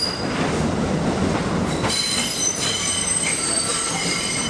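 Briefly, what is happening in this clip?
New York City Subway train rounding a curve in the tunnel, its steel wheels squealing on the rails over a low rumble.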